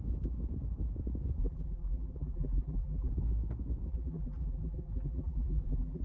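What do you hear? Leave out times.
Steady low rumble of a Jeep Wrangler driving at town speed, heard from inside the cabin.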